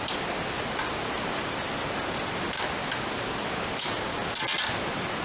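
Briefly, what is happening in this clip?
Scattered sharp clicks and ticks of a plastic zip tie being handled and fed through a car radio's perforated metal casing.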